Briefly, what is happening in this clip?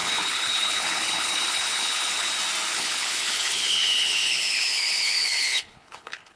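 Cordless drill turning the crank of a travel trailer's tongue jack.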